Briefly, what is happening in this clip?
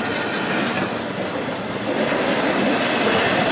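Freight train of empty double-stack intermodal well cars rolling past. The wheels rumble and rattle on the rails.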